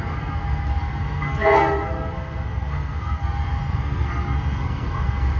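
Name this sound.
train horn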